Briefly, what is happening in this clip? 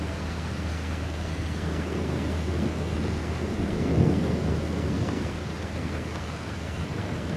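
Thunder rumbling in a thunderstorm.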